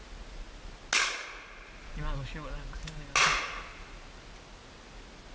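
Two shotgun shots about two seconds apart, the first the louder, each followed by a short echo that dies away.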